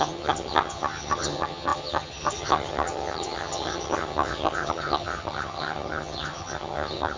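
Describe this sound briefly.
Domestic poultry calling.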